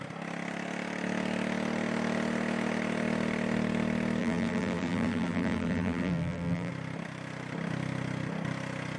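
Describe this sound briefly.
GY6 150cc scooter's single-cylinder four-stroke engine under way.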